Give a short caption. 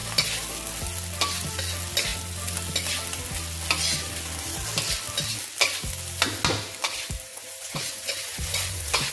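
Fried rice sizzling in a dark steel wok while a metal wok spatula stirs and tosses it, scraping and clacking against the pan many times.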